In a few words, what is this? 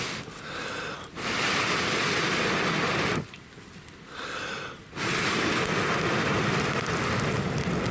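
blowing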